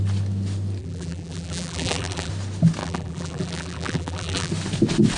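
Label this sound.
footsteps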